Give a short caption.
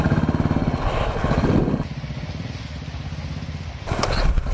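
Royal Enfield Bullet's single-cylinder four-stroke engine running while the motorcycle is ridden through deep mud.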